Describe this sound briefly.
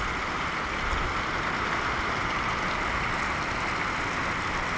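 Steady rain falling during a thunderstorm, an even hiss throughout.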